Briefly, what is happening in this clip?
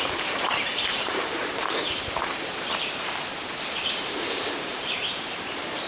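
Footsteps crunching on a dirt forest trail, irregular soft steps, over a steady high-pitched drone of insects.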